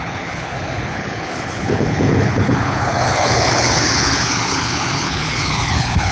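A passing vehicle's rushing noise swells, peaks about halfway through, then fades with a falling pitch.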